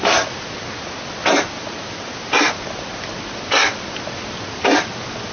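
A cat coughing over and over: short, noisy coughs in a steady series, about one a second.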